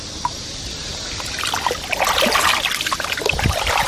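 Gloved hand squelching and sloshing through wet tidal mud and puddle water while digging out a mud shrimp burrow. Fairly quiet for the first second and a half, then a dense run of wet crackles and squelches.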